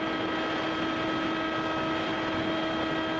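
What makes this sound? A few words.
RC plane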